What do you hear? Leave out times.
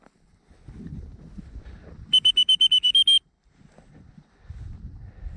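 A high-pitched signal to a working pointing dog.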